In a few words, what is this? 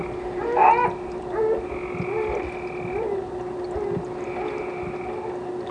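frog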